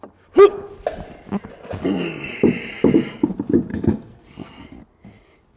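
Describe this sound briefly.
A 37-inch spare tire being lifted and set onto a steel rear tire carrier.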